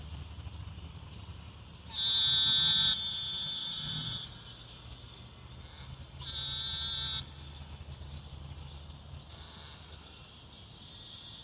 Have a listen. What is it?
Sound effects > Animals
Frogs - Various; Medium Pond Ambience at Dusk
In this recording from an LG Stylus 2022, three types of frogs can be heard calling, including the American green tree and northern cricket frogs, as well as the eastern narrow-mouth toad.
croak, frogs, amphibian, wetland, croaking, bog